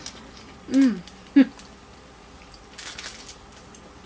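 A woman's hummed "mmm" that falls in pitch, then a second short one, as she savours a caramel. Faint rustling follows about three seconds in.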